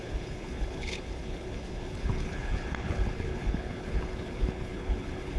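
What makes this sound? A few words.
ambience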